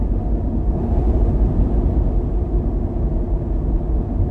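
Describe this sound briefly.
Steady low rumble of a car driving at road speed, tyre and engine noise.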